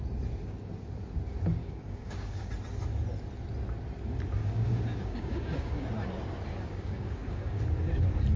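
Steady low rumble of road traffic, swelling now and then as vehicles pass, with a paper wrapper crinkling briefly a couple of seconds in.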